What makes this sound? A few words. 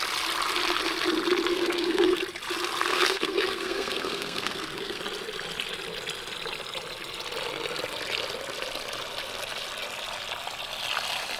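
pouring water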